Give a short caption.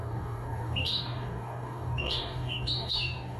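European goldfinch of the large 'major' race singing: scattered bursts of short, high twittering and chirping notes, over a steady low hum.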